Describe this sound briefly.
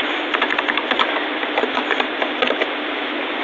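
Computer keyboard keys clicking in quick runs as a SUM formula is typed.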